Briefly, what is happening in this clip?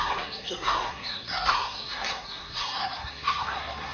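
Birds calling over and over.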